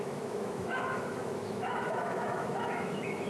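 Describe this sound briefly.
Honey bee swarm humming steadily.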